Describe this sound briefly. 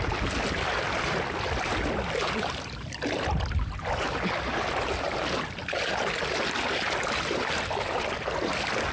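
Water and wind noise at the edge of a shallow tidal channel, with wind gusting on the microphone.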